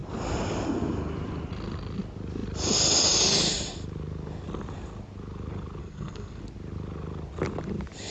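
Domestic cat purring steadily in a low rumble, held close to the microphone, with four breathy puffs of about a second each, the loudest about three seconds in.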